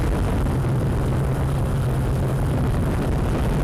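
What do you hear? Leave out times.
Quadcopter drone's motors and propellers running steadily, a constant low hum under a rushing noise, very loud and close.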